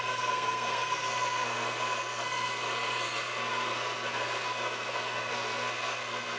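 Milling machine running under power as a 1/8-inch drill bores a pilot hole into a small speaker-jack hub: a loud, steady whine.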